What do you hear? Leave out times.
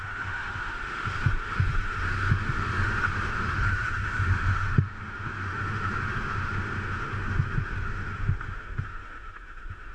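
Electric dirt bike (a converted Honda CRF250R) running along rough grass.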